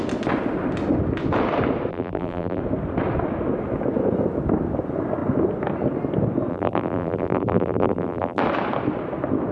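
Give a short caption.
Many fireworks and firecrackers going off across a city at once: a dense, unbroken crackle of distant bangs.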